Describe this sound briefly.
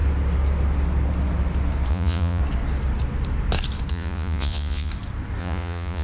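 A steady low rumble.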